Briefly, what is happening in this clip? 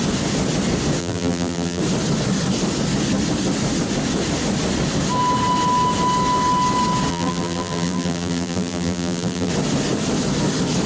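Steam train running along the track with a steady rumble and rail noise.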